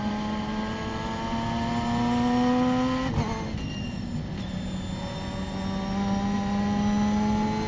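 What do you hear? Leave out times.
Open-wheel race car's engine heard onboard at full throttle.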